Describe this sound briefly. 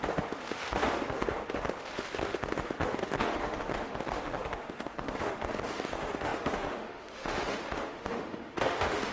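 Aerial fireworks display: a dense, continuous run of bangs and crackling.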